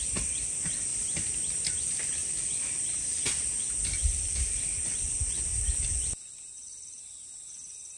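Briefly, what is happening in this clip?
A hoe striking dry soil and leaf litter in a series of sharp, irregular chops, over a steady high drone of insects.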